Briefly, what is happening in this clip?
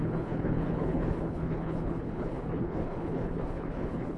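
Motorcycle engine running at a steady cruise, its note holding even throughout, under a dense rush of wind noise.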